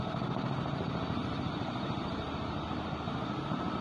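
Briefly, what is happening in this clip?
A helicopter running nearby: a fast, steady rotor beat over engine noise.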